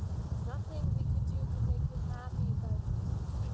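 Wind buffeting the microphone: a loud, gusty low rumble, with faint voices talking underneath.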